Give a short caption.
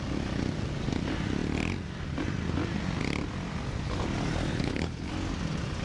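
A pack of dirt bikes and quad ATVs running and revving on the road, with wind buffeting the microphone of the moving camera.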